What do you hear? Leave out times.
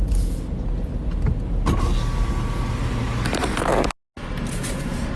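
Car interior as the car creeps forward, with a low engine and road rumble.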